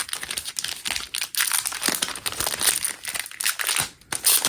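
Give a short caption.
Foil wrapper of a Digimon card game booster pack crinkling and crackling as it is torn open and peeled back by hand.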